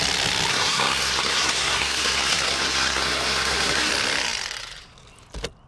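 Electric fillet knife running steadily as it cuts through a crappie, then switched off about four and a half seconds in. A single sharp click follows shortly after.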